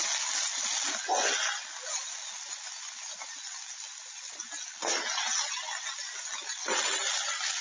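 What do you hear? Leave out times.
Vegetables sizzling in a hot kadhai while a steel spatula stirs and scoops them out, with a few sharp scrapes and clinks of the spatula against the pan. The sizzle dies away steadily because the gas has been switched off.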